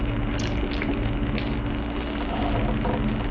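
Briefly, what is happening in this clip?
A man chewing a mouthful of macaroni and cheese, with soft wet mouth sounds and small clicks, over a steady low hum.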